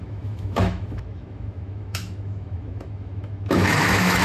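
A few sharp clicks and knocks over a low hum, then near the end an electric mixer grinder starts and runs at full speed, grinding a wet coconut-and-spice masala.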